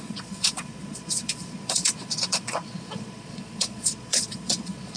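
Stack of Topps Chrome baseball cards being flipped through by hand, the stiff card stock giving faint, irregular clicks and snaps as each card is slid off the pile.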